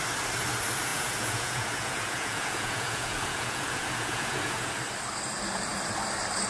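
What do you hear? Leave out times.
Steady rush of flowing river water.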